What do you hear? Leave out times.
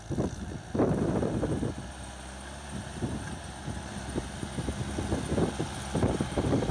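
Claas Celtis 456 RC tractor's diesel engine working under load pulling a mounted plough through stubble, with irregular bursts of rushing noise. It gets louder as the tractor comes close.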